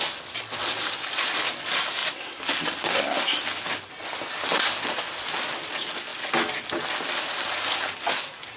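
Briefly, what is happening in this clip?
Plastic bubble wrap crinkling and rustling in irregular crackles as hands fold it and press it into place.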